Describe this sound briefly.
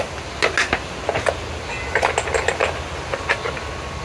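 Small metal hardware clinking and rattling as it is picked through by hand in a plastic tub, in scattered light clicks.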